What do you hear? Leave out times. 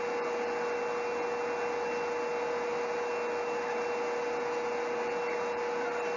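A steady, unchanging hum of several held tones over an even hiss.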